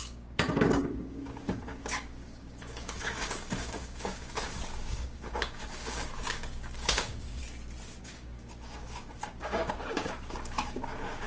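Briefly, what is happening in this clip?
A cardboard 2022 Topps Tier One hobby box being handled and opened by gloved hands, with scattered knocks and scrapes.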